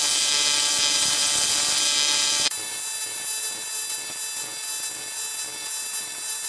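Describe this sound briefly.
AC TIG welding arc from a PrimeWeld TIG225x, buzzing steadily while laying a lap weld on aluminum.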